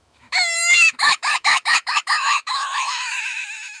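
Hand-held mouth-blown predator call sounding to lure coyotes: a long cry, then a quick run of about six short yelping notes, then a long quavering note.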